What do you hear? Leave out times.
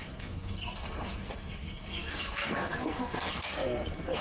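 Chickens clucking now and then, mixed with light knocks and rustles as a plastic tray is set into a hanging mesh net.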